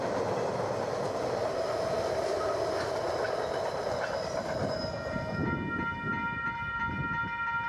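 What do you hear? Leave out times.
Freight train wagons rolling over a bridge.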